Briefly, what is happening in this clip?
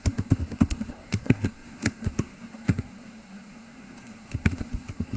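Typing on a computer keyboard, key clicks coming in bursts with short pauses between them, over a low steady hum.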